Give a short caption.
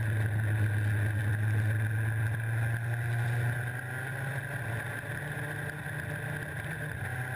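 Superkart's two-stroke engine running hard at speed, heard from onboard; its note steps up and down in pitch several times and climbs in long rises. A steady hiss runs underneath.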